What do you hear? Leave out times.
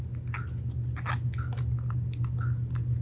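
Small scattered clicks and taps from fingers working a flat flex ribbon cable into the plastic connector on an LCD display board.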